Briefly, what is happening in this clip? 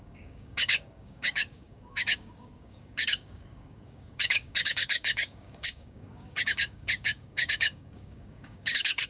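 Common myna giving harsh, buzzy begging calls while it gapes for food from a hand.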